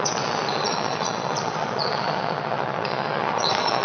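Basketball play on an indoor court: a ball bouncing and sneakers squeaking on the floor in many short high squeals, over a steady hall noise with a low hum. A few sharper knocks come near the end.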